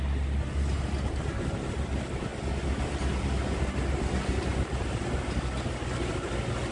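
A motorized wooden boat's engine running steadily underway, with wind buffeting the microphone and water rushing past the hull.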